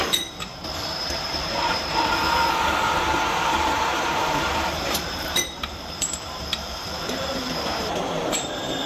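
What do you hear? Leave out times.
Bench drill press drilling a cross hole through a steel tractor pin held in a jig. The bit squeals steadily as it cuts, in two spells, with metal clanks in between as the pin is handled.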